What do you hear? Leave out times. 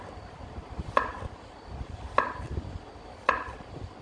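Broad kitchen knife slicing garlic cloves on a wooden chopping board.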